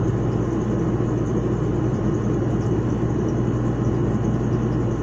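Steady background hum and hiss of room noise, with no separate clicks or knocks.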